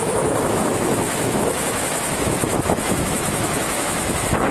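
Wind buffeting the microphone in uneven gusts over a steady rush of heavy surf, large storm swell from a distant hurricane breaking on the beach.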